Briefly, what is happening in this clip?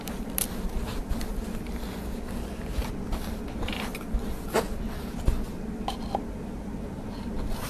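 Close-miked art tools working on a tabletop: irregular scratching with many small, sharp clicks and taps.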